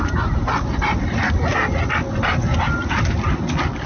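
A dog panting, a run of quick breaths at about two to three a second.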